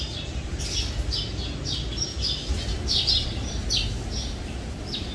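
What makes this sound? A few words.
bird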